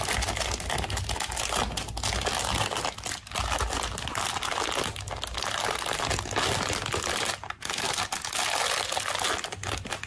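Clear plastic wrapping crinkling and crackling in irregular handfuls as a kids' watch is unwrapped, with short pauses about three and a half and seven and a half seconds in.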